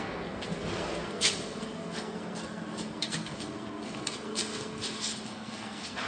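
Lift lobby with a faint steady hum and a few light clicks and taps. About five and a half seconds in, a louder sliding noise begins as the lift's doors start to close.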